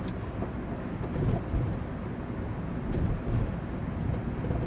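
Steady low road and engine rumble inside the cabin of a Volkswagen Touareg towing a caravan, with a few faint ticks.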